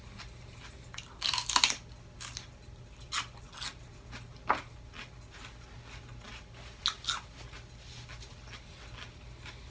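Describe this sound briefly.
Close-up chewing and crunching of raw celery and carrot sticks: irregular crisp crunches between quieter chewing.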